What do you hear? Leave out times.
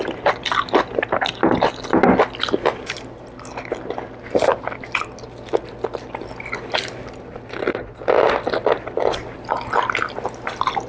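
Close-miked chewing of kare-kare (vegetables and beef in thick peanut sauce) eaten by hand: wet mouth sounds and crunches from the vegetables, in quick, irregular clicks and pops throughout.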